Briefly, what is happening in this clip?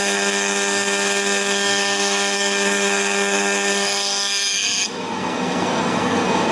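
AC TIG welding arc on the aluminium Lamborghini V10 engine block, giving a steady, high-pitched electric buzz with many even overtones. The welder is run at high current and a raised AC frequency for more cleaning action.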